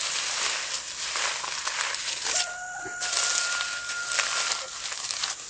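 Leafy green stems rustling as they are gathered and bunched by hand, with a rooster crowing once in the middle, a long held call of a couple of seconds.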